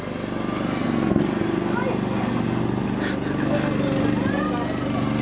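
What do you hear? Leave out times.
Ride-on lawn mower engine running steadily as the mower is driven.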